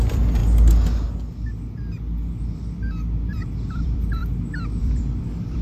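A string of short, high squeaky calls from an animal, about eight to ten of them over a few seconds, over a low wind-like rumble. A louder rustling noise stops about a second in.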